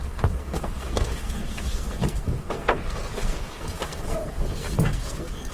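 Water slapping against a small boat's hull, over a low, steady wind rumble, with scattered irregular knocks.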